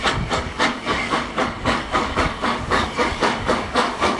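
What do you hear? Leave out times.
Steam locomotive chuffing, its exhaust beats quickening and growing louder as it gathers speed.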